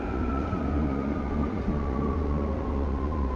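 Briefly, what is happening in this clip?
Tokyu 8500 series train's Hitachi traction motors whining under a steady rumble of wheels on rail in a subway tunnel.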